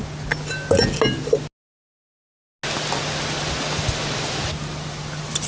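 A few sharp knocks about half a second in, then a steady faint background hiss with a low hum. Near the end, water begins splashing and dripping into a cast-iron pot.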